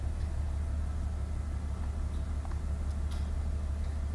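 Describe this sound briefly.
Steady low drone of a container ship under way: engine and machinery hum carried through the bridge, unchanging throughout, with a few faint clicks.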